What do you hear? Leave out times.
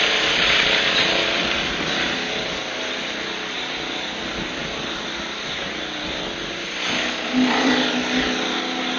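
Construction machinery running steadily during a concrete pour.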